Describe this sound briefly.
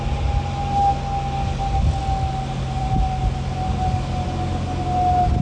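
Business jet passing overhead: a steady, high engine whine that slowly falls in pitch as it goes by, over a low rumble.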